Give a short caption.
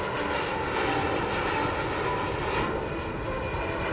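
Jet airliner flying low overhead near the runway end, its engines a steady loud rush that grows slightly louder, with whining tones that bend in pitch as it passes.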